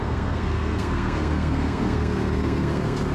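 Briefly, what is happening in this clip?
City street traffic: cars running past one after another, their engine hum swelling and fading with each pass.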